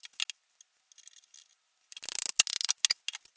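A quick cluster of faint small clicks and scrapes about two and a half seconds in, from handling tools and wood on a workbench.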